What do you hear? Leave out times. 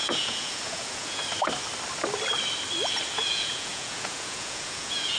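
Water dripping off a canoe paddle into calm lake water.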